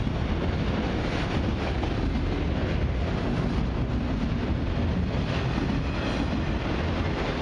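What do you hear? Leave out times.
Freight train of boxcars and autorack cars rolling past close by: a steady rumble of steel wheels on rail.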